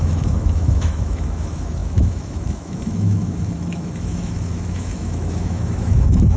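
Lamb chops sizzling on a barbecue grill, an even hiss over a steady low rumble, with a faint click about two seconds in and a few low knocks near the end.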